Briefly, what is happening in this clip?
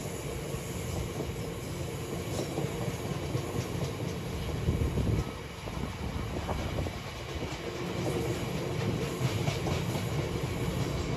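Class 69 diesel-electric freight locomotive, re-engined with an EMD 710 diesel, approaching and passing at speed.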